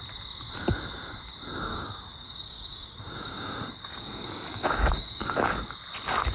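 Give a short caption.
Footsteps of a person walking.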